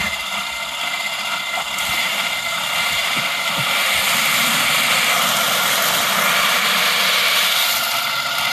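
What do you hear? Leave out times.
Granular fertiliser poured from a plastic bin into a DJI Agras T40's spreader hopper.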